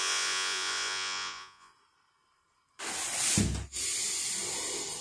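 A man breathing out in a long, steady exhale as he lets go of an isometric hip contraction. After about a second of silence comes a short, sharp breath, then another long breath.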